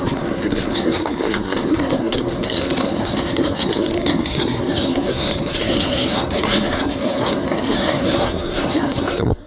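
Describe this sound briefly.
A dog rooting its nose and paws through snow.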